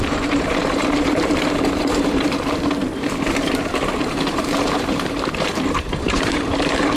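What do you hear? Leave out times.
2019 Trek Roscoe 8 mountain bike coasting down a dirt singletrack: knobby tyres rolling over dirt and dry leaves, wind on the chest-mounted microphone, and a steady buzz from the rear hub freewheeling. The bike jolts over bumps with a couple of sharp knocks.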